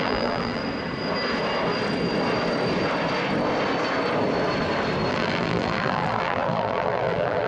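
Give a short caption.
Twin turbofan jet engines of a Cessna UC-35A Citation Ultra at takeoff power as it rolls and climbs away, with a high whine slowly falling in pitch.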